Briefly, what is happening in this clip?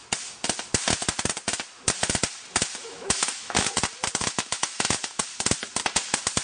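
Magic whip (crackling whip) firework strand burning: a continuous stream of rapid, irregular sharp cracks with only brief lulls.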